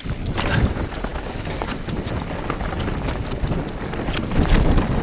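Mountain bike riding down a dirt and rock trail: tyres rolling over dirt and stones and the bike rattling in a run of irregular knocks and clicks over a constant low rumble, with a harder jolt about half a second in and another near the end.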